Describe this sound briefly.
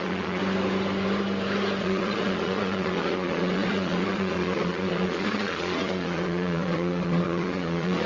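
Off-road 4x4's engine, heard from inside the cab, pulling steadily along a dirt track.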